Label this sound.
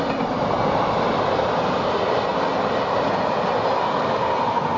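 freight train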